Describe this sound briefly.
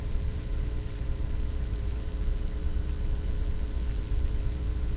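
CB radio receiving a strong signal with no voice on it, heard as a steady low hum with a faint high-pitched whine that pulses rapidly.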